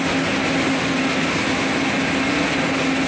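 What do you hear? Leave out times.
Loud, steady drone of ring spinning machinery running in a spinning mill hall, with a low hum held at an even pitch.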